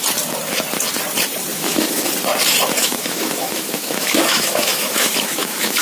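Eating sounds close to the microphone: irregular faint clicks and smacks, with two sharper taps, one about two seconds in and one a little after four seconds.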